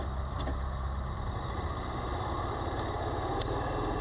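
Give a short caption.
Oliver tractor engine running steadily under load while pulling a moldboard plow through grass sod. A few faint clicks come through over the engine.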